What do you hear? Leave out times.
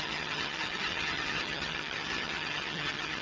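Band sawmill running steadily, its motor and band blade giving a continuous even machine noise.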